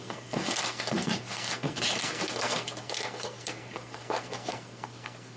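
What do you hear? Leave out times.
Clear plastic bag and paper rustling and crinkling as cut fabric appliqué pieces are handled and moved about on a cutting mat, in scattered short bursts with light taps.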